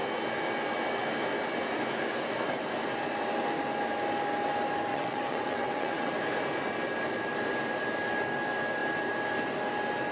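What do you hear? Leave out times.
Hankyu Kyoto Line electric train running steadily at speed, heard from the front of the train: a continuous rumble of wheels on the rails with a steady high whine over it.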